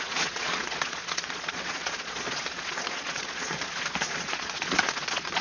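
Light precipitation pattering steadily on the fabric of an ice-fishing tent: a dense, even crackle of countless tiny taps.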